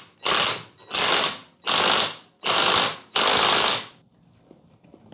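Ratchet-head wrench tightening the yoke mounting nut on a New Process 241C transfer case's front output shaft toward 110 foot-pounds: six quick ratcheting strokes about two-thirds of a second apart, stopping about four seconds in.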